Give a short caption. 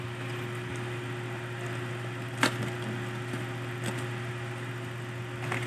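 A cardboard camera box being handled and turned over: a few light knocks and rustles.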